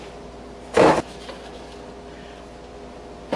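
A sharp thump about half a second in and a second, rougher knock near the end, as a shoe and a cardboard shoebox are set down and picked up; faint room tone between.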